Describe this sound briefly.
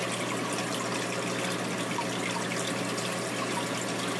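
Aquarium water trickling steadily over a low, steady electric hum, with a couple of faint clicks.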